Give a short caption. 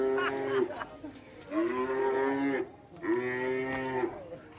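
A cow mooing.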